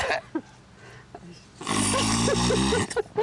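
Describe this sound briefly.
Loud hacking coughs in two long bursts, the first falling in pitch, from someone who has just snorted ice cream and syrup up the nose through a straw.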